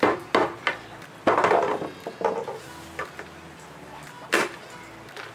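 Small kitchen tools being handled on a wooden table top: a run of sharp clicks and knocks, a short scrape or rustle about a second in, and a louder knock near the end.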